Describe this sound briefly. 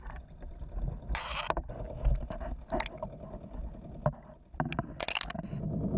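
Water sloshing and gurgling around an underwater camera housing, broken by many irregular knocks and scrapes as the housing bumps against the handline and gear, over a faint steady hum.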